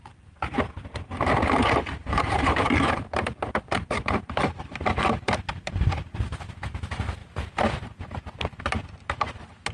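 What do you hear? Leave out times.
Thin plastic bottle crinkling and clicking as hands press its cut-off top, turned neck-first, into the bottom half to make a funnel fish trap.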